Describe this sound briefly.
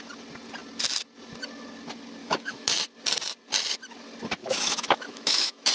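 MIG welder tack-welding steel sheet.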